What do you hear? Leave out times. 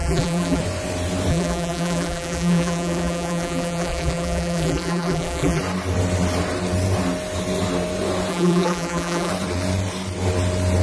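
Pressure washer running steadily: a constant motor hum under the hiss of the water jet spraying against the car's bumper and grille.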